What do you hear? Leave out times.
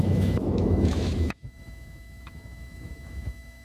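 Deer-skin hand drum struck with a wooden beater among a loud, dense wash of acoustic instruments.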